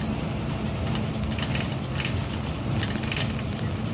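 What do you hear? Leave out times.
Steady engine and road noise of a moving vehicle, heard from inside as it drives along.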